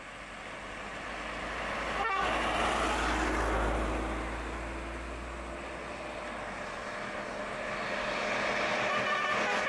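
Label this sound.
vehicle horn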